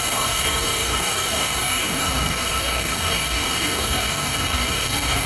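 Standing 2-6-0 steam locomotive No. 89 hissing steadily as steam escapes around its cylinders and running gear.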